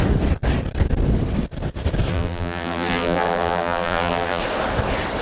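Helicopter flying low overhead: a heavy, gusty low rumble for the first two and a half seconds, then a steadier, even rotor sound.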